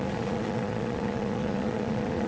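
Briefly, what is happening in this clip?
Steady electrical hum.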